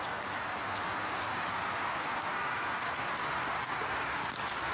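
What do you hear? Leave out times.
Scattered small clicks and scratches as Eurasian red squirrels take sunflower seeds from a hand and grip the bark, with a few brief high chirps of small birds over a steady outdoor hiss.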